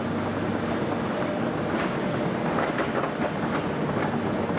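Hydraulic excavators' diesel engines running steadily while digging, with a series of sharp knocks and clatter of rock and spoil from about one and a half seconds in.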